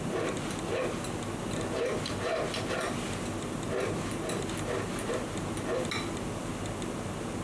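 Short, irregular scraping clicks of a slender steel hand tool worked against a jade pendant's metal setting held on a wooden bench pin, about a dozen strokes roughly two a second, stopping a little past six seconds in.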